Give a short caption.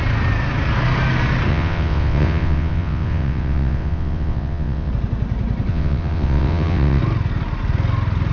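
Yamaha XSR125's single-cylinder four-stroke engine running on the move, its note shifting up and down a few times as the revs change, with wind rush on the microphone.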